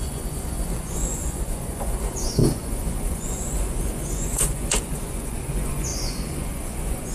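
Two sharp plastic clicks about a third of a second apart near the middle, as the baby scale's tare button is pressed and the reading zeroes. A dull knock comes a couple of seconds earlier, and faint bird chirps sound throughout.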